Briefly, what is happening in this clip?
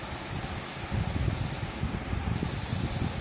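Small hobby servo motors of a desktop six-axis robot arm whirring and chattering in irregular spurts as the gripper is driven, over a steady hiss.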